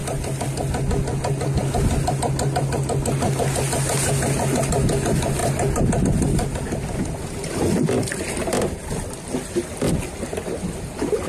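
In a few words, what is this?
engine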